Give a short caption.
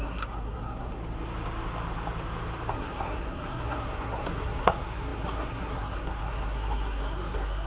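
A vehicle's engine running steadily at low speed on a rough dirt road, with scattered knocks and rattles from the bumps.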